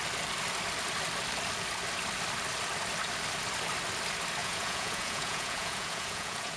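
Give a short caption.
Waterfall.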